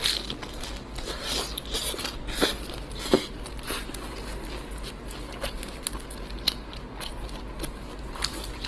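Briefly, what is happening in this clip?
Biting, crunching and chewing of a crisp, flaky pastry bun stuffed with green peppers and century egg, with sharp crackles of the crust throughout.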